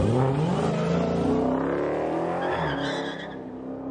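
Dodge Challenger Hellcat's supercharged 6.2-litre V8 revved hard, starting suddenly and climbing in pitch for about two and a half seconds before falling back.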